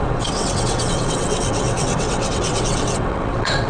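A toothbrush scrubbing teeth in quick, even strokes, about seven a second, which stop about three seconds in. Just before the end comes a single sharp clink, as of the toothbrush being dropped into a ceramic cup.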